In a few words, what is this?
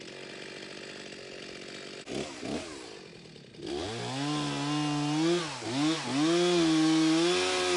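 chainsaw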